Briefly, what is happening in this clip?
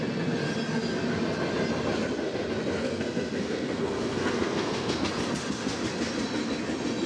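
Freight train cars (covered hoppers, boxcars and tank cars) rolling past close by, steel wheels rumbling and clicking steadily on the rails.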